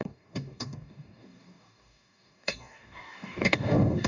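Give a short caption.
Glass and crockery clinking lightly a few times at a table.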